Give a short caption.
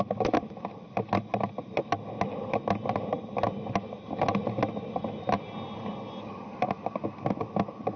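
Bicycle and its handlebar-mounted camera rattling and knocking over the road surface, with a steady rumble.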